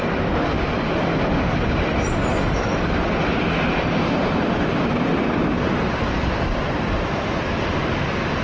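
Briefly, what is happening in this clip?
Airliner engines running at an airport.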